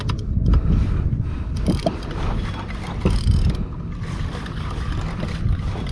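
Wind buffeting the microphone and water washing against a kayak hull, with scattered clicks and ticks from a saltwater fishing reel as the angler works a hooked fish on a bent rod.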